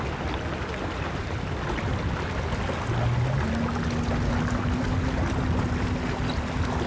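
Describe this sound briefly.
Triple Yamaha outboard motors on a center-console police boat running as it passes close by: a steady low engine hum, shifting pitch a little, over water and wind noise.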